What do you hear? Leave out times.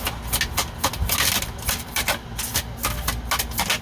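A deck of tarot and oracle cards being shuffled and handled.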